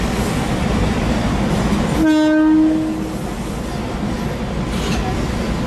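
Steady rumble of a train, with one short train-horn blast about two seconds in: a single held note, fading after about a second.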